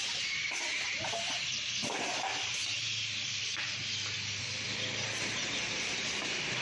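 Steady hiss of room noise with a few light knocks and scrapes as tall speaker cabinets are handled and set in place, and a low hum in the background.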